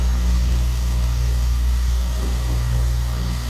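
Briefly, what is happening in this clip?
Electric straight-knife cloth cutting machine running steadily with a low hum, its vertical reciprocating blade cutting through layers of cloth.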